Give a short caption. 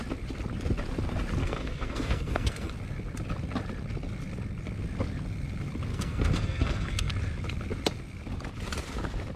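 Mountain bike riding fast down a dirt trail: a steady rolling rumble from the tyres over dirt and roots, with frequent clatters and clicks from the bike.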